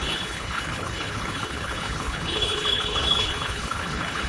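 Jammed street traffic in the rain: a steady rumble of idling and crawling cars and trucks. A high-pitched tone sounds for about a second around the middle.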